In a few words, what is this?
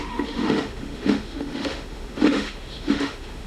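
ice chewing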